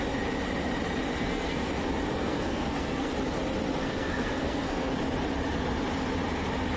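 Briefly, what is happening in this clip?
Inside a Tram 2000 'Pony' Be 2/4 tram car pulling away.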